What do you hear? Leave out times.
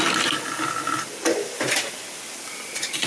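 Tri-ang model goods train running on its track, the wagons' wheels rattling and clicking over the rails.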